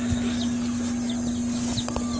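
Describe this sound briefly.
Flock of backyard chickens clucking and calling over a steady low hum.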